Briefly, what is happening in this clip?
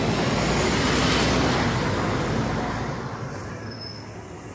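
Street traffic on a busy city avenue.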